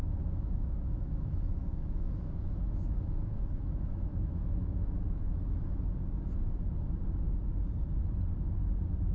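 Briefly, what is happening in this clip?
Steady low rumble of a vehicle's engine and tyres on the road, heard from inside the moving vehicle's cabin.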